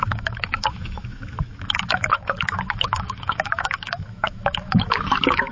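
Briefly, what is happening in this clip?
Scuba diver breathing through a regulator underwater.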